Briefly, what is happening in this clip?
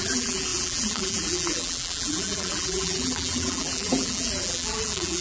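Mutton kidney pieces with pepper frying in oil in a pan over medium heat: a steady sizzle with a few sharp ticks spread through it.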